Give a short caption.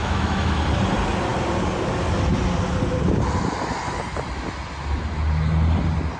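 Diesel engines of semi trucks running as the rigs pull away and pass one after another.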